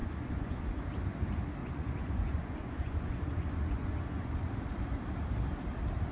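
Steady low rumble of outdoor ambience, uneven and fluttering, with faint short high chirps scattered through it.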